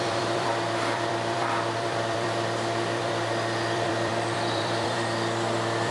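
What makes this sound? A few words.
woodworking machine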